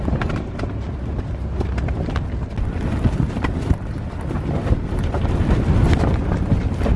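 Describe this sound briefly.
Storm wind buffeting a car rooftop tent, the fabric flapping and clattering rapidly, with wind hitting the microphone.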